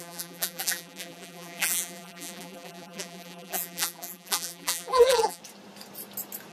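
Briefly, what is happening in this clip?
Two people eating noodles: steel spoons and forks clicking and scraping on steel plates, mixed with slurping and chewing, as a fast, irregular run of sharp clicks.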